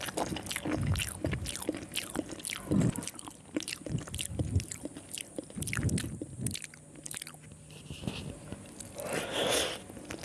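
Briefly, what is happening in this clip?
Close-miked eating of soft rice noodles soaked in sweet coconut milk: biting and chewing, with many wet mouth clicks and smacks.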